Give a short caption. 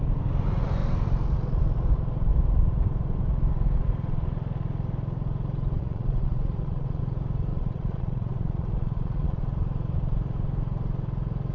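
Motorcycle engine running at road speed under a steady rush of road noise.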